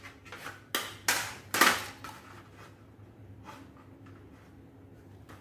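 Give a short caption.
Knife blade drawn along an aluminium sheet to score it for cutting.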